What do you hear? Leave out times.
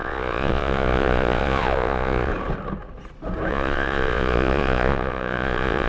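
Hobby-grade electric RC car driving on pavement, its motor whining up in pitch several times over the rush of tyres and grit close to the car.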